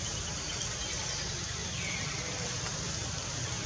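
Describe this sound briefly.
Outdoor ambience: a steady high-pitched insect drone over a low rumble.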